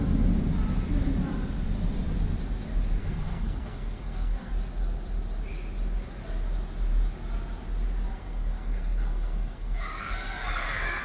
Sec., Beitou Rd., Beitou Dist., Taipei City - MRT train sounds
under the track, MRT train sounds
Please turn up the volume a little. Binaural recordings, Sony PCM D100+ Soundman OKM II